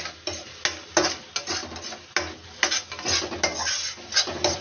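Metal spatula scraping and stirring a thick onion-tomato masala paste as it fries in a steel kadhai. The scrapes are quick and irregular, about three a second.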